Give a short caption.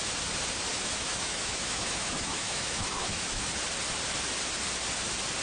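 Steady static hiss, even and unchanging, with no distinct sound standing out above it.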